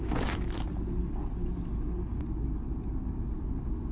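Steady low rumble of road traffic queued nearby, with a brief rustling burst a little under half a second in.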